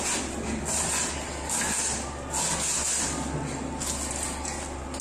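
Kitchen knife cutting through a cabbage on a wooden board: a few soft, irregular crisp cuts about a second apart, over a low steady hum.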